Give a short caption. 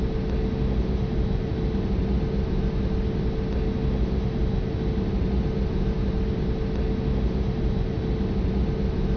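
Steady drone of an Airbus A320 airliner heard from aboard: a constant low rumble with a steady hum that does not change.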